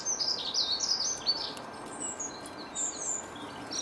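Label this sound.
songbird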